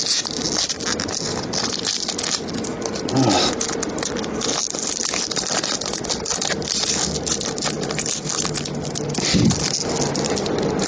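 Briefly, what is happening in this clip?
A foil trading-card pack wrapper crinkling and tearing as it is pulled open by hand, a continuous dense crackle with many sharp little snaps.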